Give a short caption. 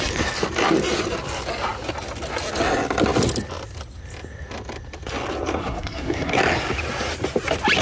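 Scattered clicks, scrapes and light rattles of a fishing reel and tackle being worked while a hooked catfish is fought, with a few louder knocks over a faint low hum.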